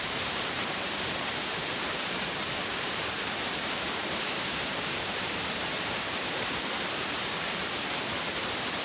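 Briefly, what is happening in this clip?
Small, narrow waterfall pouring steadily down a mossy rock bank: an even, unbroken rushing hiss of falling and splashing water.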